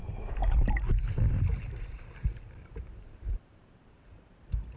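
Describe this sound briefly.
Sea water gurgling, rushing and splashing around a camera at or under the surface as a Greenland kayak capsizes and rolls back up. It comes in several uneven surges with a heavy low rumble and sharp splashes, with quieter spells between them.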